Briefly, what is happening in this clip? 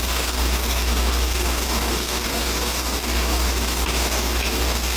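Takoyaki batter frying on a hot, oiled takoyaki griddle.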